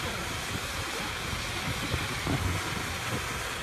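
Lawn sprinkler spraying water up against the underside of a trampoline mat, a steady hiss, with irregular low thumps of bodies and bare feet on the wet mat.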